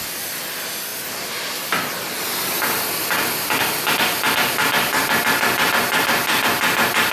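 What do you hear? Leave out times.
Gas torch hissing steadily.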